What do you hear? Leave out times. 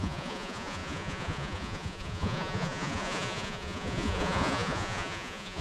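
Sea water washing and splashing around a sea kayak under way, swelling and easing a few times, with wind buffeting the microphone.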